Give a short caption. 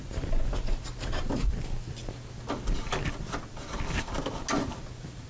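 Scissors snipping a cord and the cord being pulled free: a scatter of small sharp clicks and rustles, over a faint steady hum.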